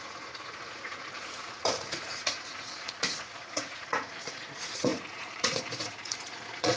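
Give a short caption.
Metal spoon scraping and knocking against a metal pan while sautéed cabbage is spooned out of it into a pot, over a low sizzle.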